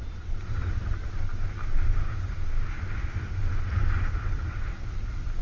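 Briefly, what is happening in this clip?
Wind buffeting the microphone of a camera moving downhill, a heavy uneven rumble, with a steady hiss of snow sliding under skis that swells and fades as the run goes on.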